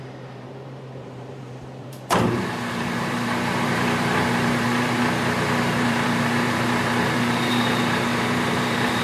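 Metal lathe switched on about two seconds in: the spindle starts with a sudden jolt, spins up over about a second and then runs steadily with a constant hum. Before that there is only a low steady hum.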